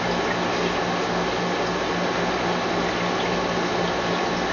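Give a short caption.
Aquarium filter running: a steady bubbling, trickling of water over a low, even electrical hum.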